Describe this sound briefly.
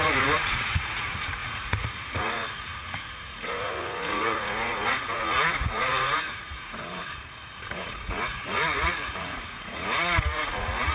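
Dirt bike engine heard from the rider's helmet, revving up and down again and again as the throttle is worked, over a steady rush of wind on the microphone.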